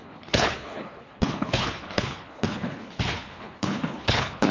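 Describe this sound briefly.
Fireworks display.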